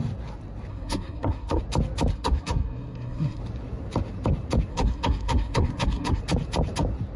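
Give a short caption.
Kitchen knife chopping on a plastic cutting board.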